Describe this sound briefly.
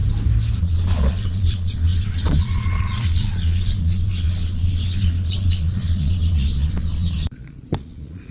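Outdoor garden ambience: distant birds calling over a steady low rumble, with a few sharp clicks.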